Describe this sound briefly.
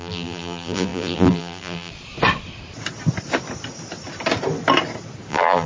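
Wooden offcuts and strips clacking together as they are pulled from a scrap pile and dropped into a wooden wheelbarrow.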